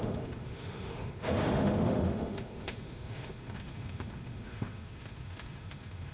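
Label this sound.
blowing on fire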